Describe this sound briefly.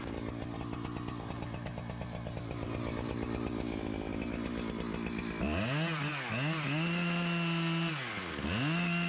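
Petrol chainsaw cutting into a sycamore trunk, held at high revs under load. The engine pitch drops and revs back up several times between cuts.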